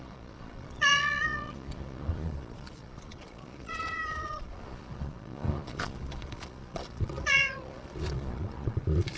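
Domestic cat meowing three times, short calls about three seconds apart.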